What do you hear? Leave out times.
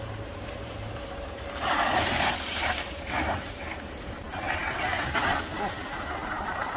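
Mountain bike riding past over a dry, leaf-covered dirt trail, its tyres crunching through leaves and dirt.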